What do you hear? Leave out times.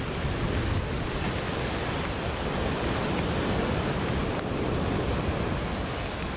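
Steady rush of wind blowing across the microphone, mixed with the wash of sea surf.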